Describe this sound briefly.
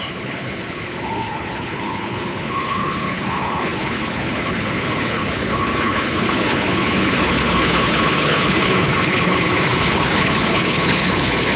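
CC206 diesel-electric locomotive and its passenger coaches rolling in.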